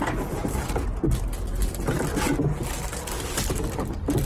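Rustling and light knocking of cardboard packaging and metal tiller parts being handled and pulled out of a cardboard carton, with one sharp click about three and a half seconds in.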